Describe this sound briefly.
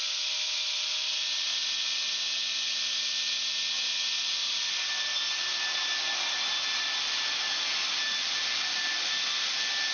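Circular sawmill blade cutting through a large log, a steady high hiss of sawing.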